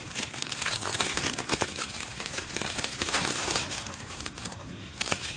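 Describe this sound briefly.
Thin clear plastic zip-top bags of diamond-painting drills crinkling as hands handle and turn them, on and off.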